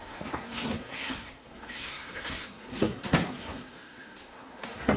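Several dull knocks and thumps with rustling between them, the loudest about three seconds in.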